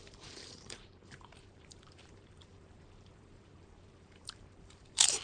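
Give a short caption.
A person biting into and chewing wavy potato chips close to a microphone: a sharp crunch of the first bite, a run of smaller crunches as it is chewed.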